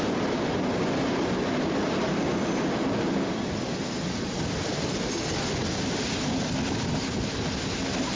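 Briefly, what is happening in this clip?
Passenger railway coach running at speed, its wheels clattering over the rails, heard through an open coach window.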